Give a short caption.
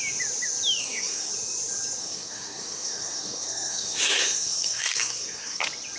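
Steady high-pitched chorus of insects.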